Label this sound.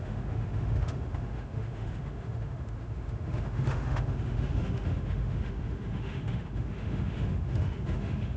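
car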